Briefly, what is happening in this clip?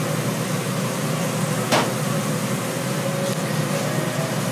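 Steady low hum and hiss of background machinery or traffic noise.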